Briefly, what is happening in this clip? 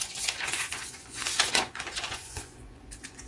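Stiff paper and card pages of a handmade junk journal being turned and handled: irregular soft rustles and swishes, one page after another.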